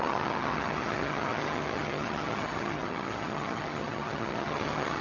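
A passing train: steady rolling noise of the cars on the rails.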